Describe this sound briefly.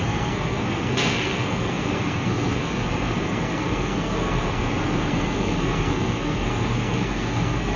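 Two-colour UV-curing screen printing machine running: a steady mechanical hum and hiss.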